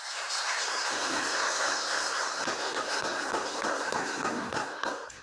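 Congregation applauding. One pair of hands clapping close to the microphone stands out with about nine sharp, evenly spaced claps in the second half. The applause fades out near the end.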